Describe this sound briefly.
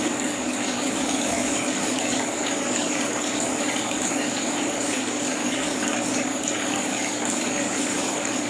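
Steady background hiss with a faint constant hum underneath, unchanging throughout, with no distinct sounds standing out.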